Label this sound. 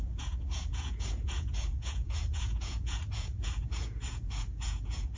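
marker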